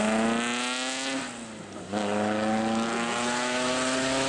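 Vintage racing car's engine accelerating, its pitch rising, then an upshift about one and a half seconds in with a brief drop in level, after which it pulls again at a lower pitch in the next gear.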